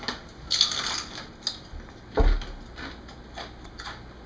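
Rustling of a Doritos chip bag as a hand reaches in, with chips crunching. The loudest burst comes about a second in, and there is a dull thump about halfway through.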